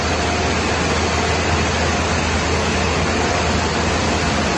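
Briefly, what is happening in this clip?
Steady machine noise of a high-speed 1,000-cans-per-minute beer canning line running, conveyors carrying cans past the machinery.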